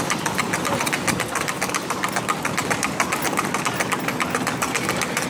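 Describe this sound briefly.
Hoofbeats of a gaited horse moving at a fast, smooth gait on the road.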